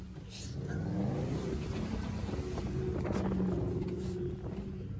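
Pickup truck engine accelerating, rising in pitch over the first couple of seconds, then running steadily at higher revs.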